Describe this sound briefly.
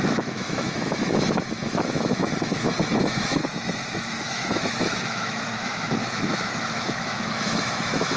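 Claas Lexion 600 combine harvester running steadily as it harvests wheat and unloads grain on the go, with irregular gusts of wind buffeting the microphone.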